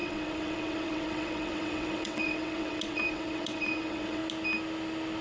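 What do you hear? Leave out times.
Epson CW-6000A printer's cooling fan running with a steady, noisy hum, the tiny 40 mm 5 V fan at full speed. Over it the control-panel buttons give about twenty short clicks, each with a brief beep, at irregular intervals.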